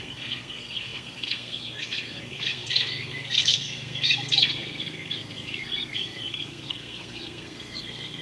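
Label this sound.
birds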